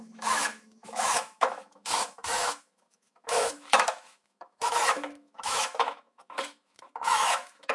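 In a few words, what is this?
wood scraping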